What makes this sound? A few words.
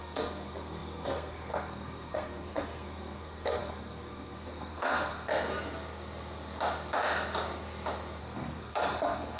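screwdriver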